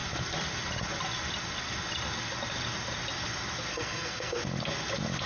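Thin stream of water from a kitchen faucet running steadily into a small glass bottle held under it, filling it to rinse it out. A few light knocks come near the end.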